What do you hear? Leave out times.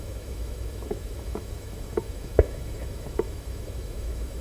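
Steady low wind rumble with a few faint ticks.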